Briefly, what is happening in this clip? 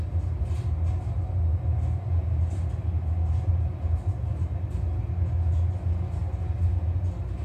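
Steady low rumble of the NASTAR human centrifuge spinning during a G profile, with faint scattered clicks.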